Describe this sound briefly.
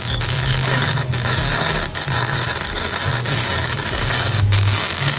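Wire-feed (MIG) welder arc running a bead on a car's exhaust pipe.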